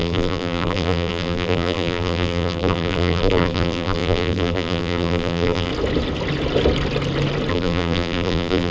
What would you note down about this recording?
Dual contact microphone recording of a drainpipe during rain.